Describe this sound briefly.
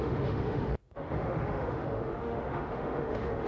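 Steady roar of a forge's air blower fanning the coal fire.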